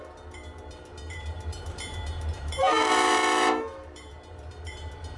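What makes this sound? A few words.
train horn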